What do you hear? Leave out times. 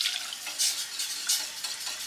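A utensil stirring gravy in a stainless steel saucepan, scraping the pan in continual strokes with a few sharper clinks, over a light sizzle; milk and turkey broth are being worked into a butter-and-oil roux.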